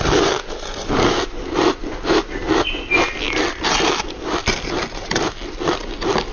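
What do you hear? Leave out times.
Crisp crunching bites and chewing of frost-covered frozen food, close on a clip-on microphone, with several louder bites along the way.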